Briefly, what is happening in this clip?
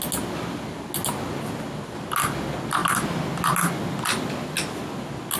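Irregular clicking of a computer mouse and keyboard, single clicks and quick runs of several, over a faint low room hum.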